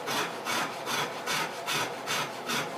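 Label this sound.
rasp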